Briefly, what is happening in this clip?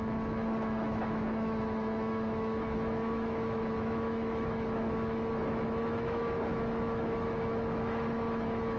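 Loud, steady drone of a small RC plane's electric motor and propeller, with heavy wind rush over the onboard camera's microphone. The drone holds two steady tones.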